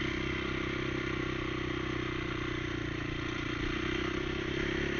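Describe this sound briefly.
Honda TRX450 quad's single-cylinder four-stroke engine running as it rides along a gravel trail.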